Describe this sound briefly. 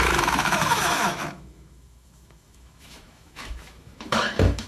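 Black+Decker electric drill with a masonry bit boring into the wall.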